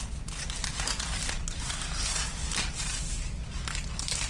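Trading-card pack wrappers crinkling and tearing as packs are handled and opened, in irregular little crackles.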